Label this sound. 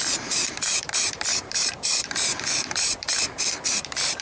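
spray can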